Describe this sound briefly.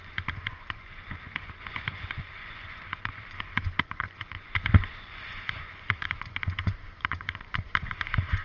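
Skis sliding and scraping over snow on a downhill run.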